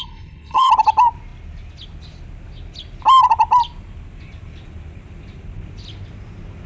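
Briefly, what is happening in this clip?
Zebra dove (perkutut) cooing.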